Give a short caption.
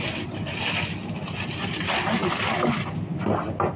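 Aluminium foil crinkling and crackling as it is crumpled and pressed down over a baking tray, in irregular bursts with sharp crackles.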